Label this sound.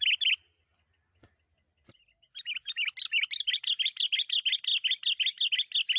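bulbul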